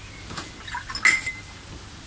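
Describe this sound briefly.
Wet paintbrush scrubbing and dabbing on watercolour paper in short strokes, working water into the inked areas to release the colour. Five sharp clinks ring out between the strokes and are the loudest sounds.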